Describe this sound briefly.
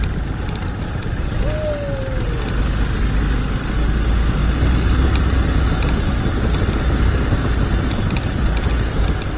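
Motorcycle engine running at low speed as the bike rides a rough, snowy and muddy trail, a steady low rumble.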